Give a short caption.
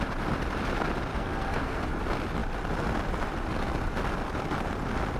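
Motorcycle riding at highway speed: steady wind rush over the microphone with the engine running underneath.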